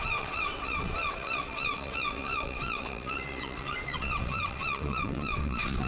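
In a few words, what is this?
bird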